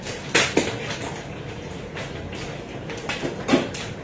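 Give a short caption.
Kitchen handling sounds: scattered light knocks and clicks of dishes and containers on the counter.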